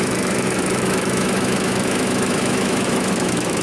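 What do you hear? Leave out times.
Murray lawn mower engine running steadily while bagging leaves.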